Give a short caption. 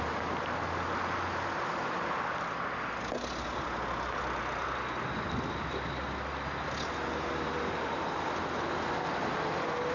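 A motor vehicle's engine running steadily along with road traffic noise.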